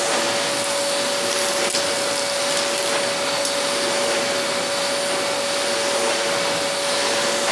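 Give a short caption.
Goblin GCV303B bagless cylinder vacuum cleaner running steadily: a constant whine over the rush of air, as its carpet and floor nozzle is pushed back and forth over carpet, sucking up dirt and dog hair.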